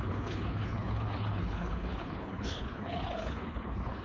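Steady low outdoor background rumble with a few faint, short high chirps and a brief faint squeak near the end.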